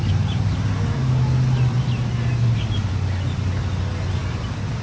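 Outdoor ambience: a steady low hum that fades after about four seconds, with scattered short bird chirps over it.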